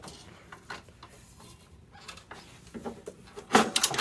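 Metal drive chain of an aerator clinking against the sprocket teeth as it is worked back onto the sprockets by hand. There are scattered light clicks, then a louder clatter of several clacks near the end as the chain seats.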